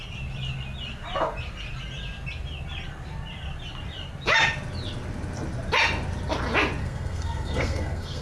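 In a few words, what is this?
dog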